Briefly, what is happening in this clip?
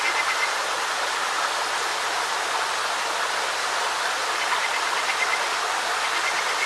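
Creek water trickling steadily through the rocks of a small dam, with a few faint short bird calls now and then.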